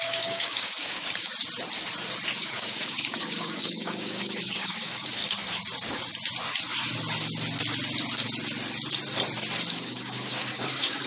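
Battered fish fillets deep-frying in hot oil in an aluminium wok: a steady sizzle with many fine crackling pops. A low hum joins about three and a half seconds in.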